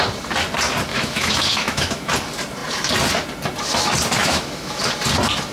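Sticky chocolate-coated cereal squares being poured from a stainless steel mixing bowl into a plastic zip-top bag: an irregular clatter and patter of pieces dropping and sliding against the bowl, with no steady rhythm.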